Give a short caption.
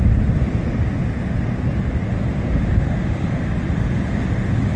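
Rough sea surf breaking and washing over the shore in a steady rush.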